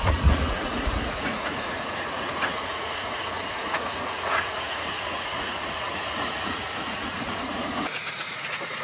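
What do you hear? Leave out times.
JellyFish high-velocity pet dryer running on its first speed setting, blowing a steady loud hiss of air through a round nozzle into a dog's thick double coat.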